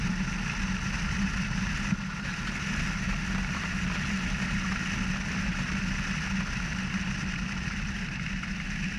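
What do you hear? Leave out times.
Piper PA-18-150 floatplane's four-cylinder Lycoming engine running at low power with its propeller as the plane rolls and taxis on its amphibious float wheels, with a rush of air across the strut-mounted microphone.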